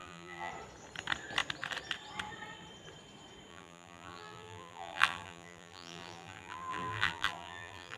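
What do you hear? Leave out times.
Small plastic 3×3 mini Rubik's cube being twisted by hand: irregular plastic clicks and scrapes as the layers are turned.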